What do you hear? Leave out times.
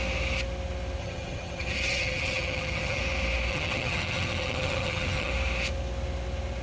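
Electric belt grinder running steadily, with four stretches of grinding as flat pieces of scrap saw steel are pressed against the belt.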